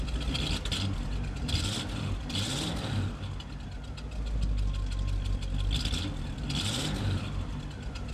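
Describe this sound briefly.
1957 Cadillac Series 62's 365 cu in overhead-valve V8 running through its exhaust, heard from behind the car.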